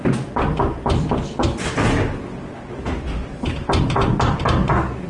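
Knuckles knocking on a wooden office door: a run of several knocks, a pause of a second or two, then a second run of knocks.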